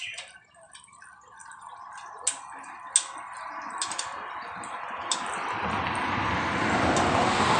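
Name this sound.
oil draining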